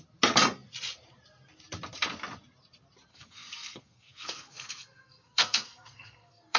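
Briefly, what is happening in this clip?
Knife blade scraping and shaving a bamboo strip.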